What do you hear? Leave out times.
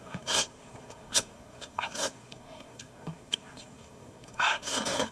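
A man slurping and chewing noodles: a series of short sucking slurps.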